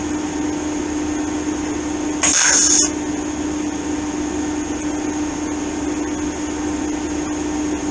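TIG welder set as low as it goes, about 10 amps, on thin steel: a short, sharp crackle as the high-frequency start strikes the arc, then only a steady hum. At this current the arc wanders and puts too little heat into the steel to penetrate.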